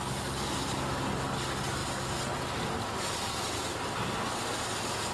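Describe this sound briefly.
Kent KGS-63WM1 12 x 24 inch surface grinder wet grinding under flood coolant.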